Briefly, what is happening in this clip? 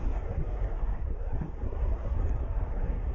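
Doublestack container train's cars rolling past on the rails, a steady low rumble, with wind buffeting the microphone.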